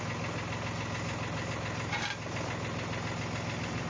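JCB micro digger's diesel engine running steadily, with a brief louder sound about two seconds in.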